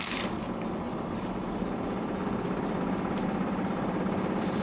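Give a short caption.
A steady low machine hum.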